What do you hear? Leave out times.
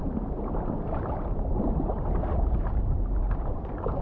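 Sea kayak on choppy sea: a steady, heavy rumble of wind on the microphone mixed with water sloshing against the hull.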